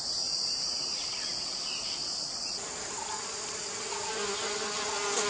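Steady, high-pitched chorus of insects chirping in forest ambience.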